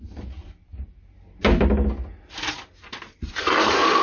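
Handling noise on a tabletop: a single thunk of something hard set down about one and a half seconds in, a few light knocks, then about a second of rough scraping near the end.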